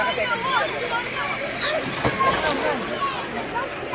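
Several children's voices talking and calling over one another in a babble, with no clear words.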